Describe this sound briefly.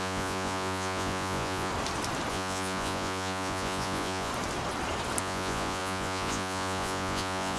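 Gentle rain falling steadily, with sharp ticks of single drops landing close by scattered throughout.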